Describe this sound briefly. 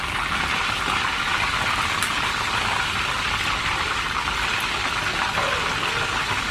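Chicken frying in hot oil.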